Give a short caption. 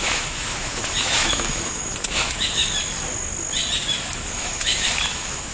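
Footsteps pushing through dense leafy undergrowth and tall weeds: a rhythmic swishing rustle of stems and leaves with each stride.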